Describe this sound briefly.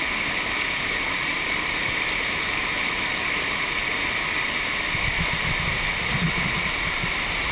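Shallow whitewater rushing steadily down a smooth natural rock slide, a continuous even rush of water over rock.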